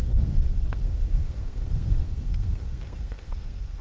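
Low, gusty rumble of wind buffeting the camera microphone, with a few faint clicks.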